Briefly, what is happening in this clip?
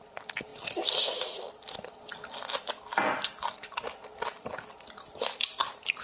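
Close-miked eating of spicy pig's bone marrow: a dense run of wet mouth clicks, smacks and chewing, with several louder, longer stretches of sucking and biting noise.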